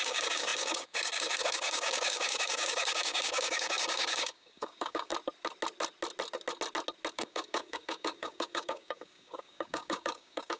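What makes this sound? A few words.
woodworking tools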